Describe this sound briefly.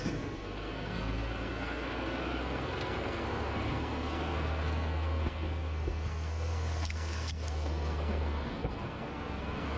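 Automated side-loader garbage truck running.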